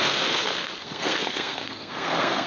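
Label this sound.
water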